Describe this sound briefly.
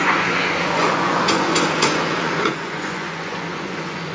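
Construction-site noise: a steady machine hum under scattered hammer blows and knocks.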